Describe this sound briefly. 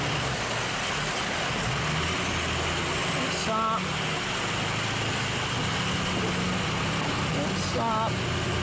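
Four-wheel-drive truck fording a creek and pulling out up the bank: water rushing and splashing around the vehicle over the steady engine.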